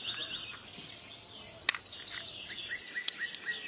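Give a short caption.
Small birds chirping and twittering.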